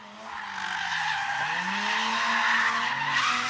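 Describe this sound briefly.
A BMW E34 535's straight-six engine revs up and down hard while the car drifts, its rear tyres squealing and spinning.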